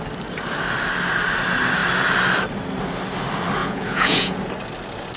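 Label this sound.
quadricycle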